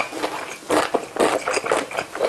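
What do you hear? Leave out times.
A person chewing and biting into kielbasa sausage and young radish kimchi.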